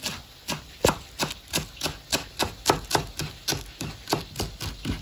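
Kitchen knife chopping fresh coriander on a cutting board: a quick, even run of sharp knocks, about four a second.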